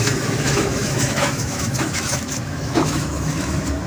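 Handling noise: a phone's microphone rubbing and knocking against cloth, a low rumble with scattered scrapes and clicks.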